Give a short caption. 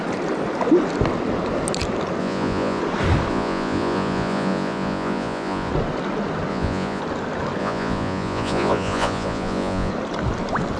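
Shallow, swift river water rushing steadily over rocks, with a few brief clicks and knocks.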